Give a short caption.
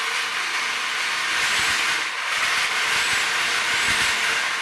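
Corded reciprocating saw cutting through a 5 mm steel plate.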